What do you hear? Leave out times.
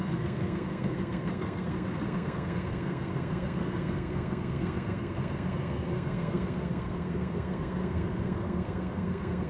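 Kubota DC105X combine harvester running close by, its diesel engine and machinery giving a loud, steady, even drone.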